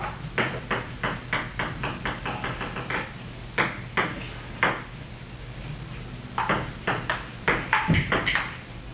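Plastic table tennis ball clicking off rackets and table: a quick, fairly even run of hits for about three seconds, a few single hits, a short pause, then another burst of hits near the end.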